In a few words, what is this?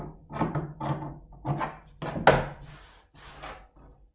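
scissors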